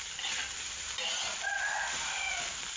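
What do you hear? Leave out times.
Metal spatula scraping and clanking against a wok while stir-frying rice, over a steady frying sizzle.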